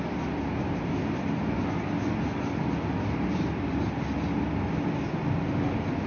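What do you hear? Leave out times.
Pencil scratching on drawing paper in fine strokes, over a steady background hiss.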